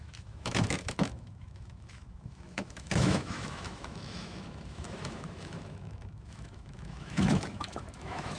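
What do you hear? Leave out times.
Thin ice over shallow water being broken: sharp cracks and crunches at irregular intervals.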